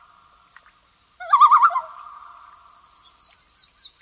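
Bird calls: a loud, wavering call starts about one and a half seconds in and trails off into a long held note. A small bird's high chirps and a quick trill follow near the end.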